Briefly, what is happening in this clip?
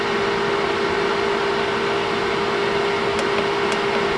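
Steady hum with a few light metallic clicks and knocks as thin aluminium plates and a TIG torch are handled on a steel bench.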